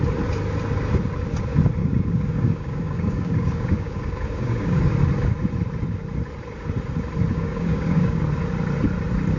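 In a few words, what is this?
vehicle engine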